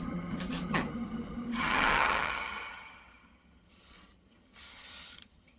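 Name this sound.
drone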